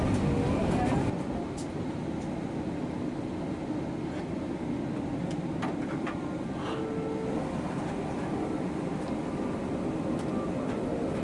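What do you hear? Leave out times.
Airliner cabin during boarding: indistinct chatter of passengers and crew over a steady background hum.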